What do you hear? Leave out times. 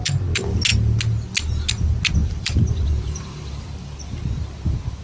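Carbon-steel fire striker struck against flint in quick glancing blows to throw sparks onto amadou.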